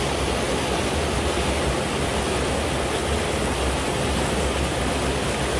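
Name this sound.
flowing water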